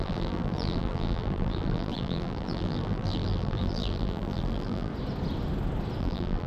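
Small birds chirping in quick short notes over a steady low rumble of wind and rolling noise from a moving bicycle.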